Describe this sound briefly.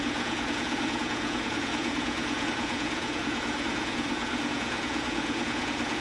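Film projector running: a steady mechanical whir and hum that does not change.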